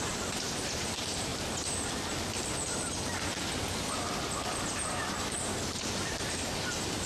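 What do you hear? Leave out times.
Forest ambience: a steady background hiss with many short, scattered bird chirps and clicks.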